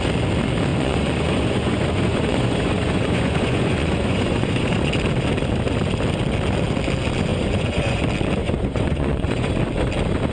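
Open-wheel race car's engine running at racing speed, heard from the cockpit, mixed with heavy wind rush at speed; the sound stays loud and dense without a clear pause or shift.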